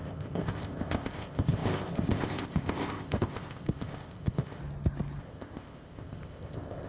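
Hoofbeats of a cantering horse on sand arena footing. The strikes grow loudest as the horse passes close by about one and a half to three and a half seconds in, then fade as it moves away.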